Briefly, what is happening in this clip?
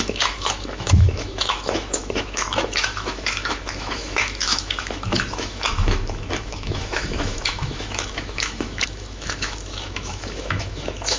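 A man chewing and biting close to the microphone as he eats spicy fish curry and chicken pulao with his fingers: a dense, irregular run of wet mouth clicks.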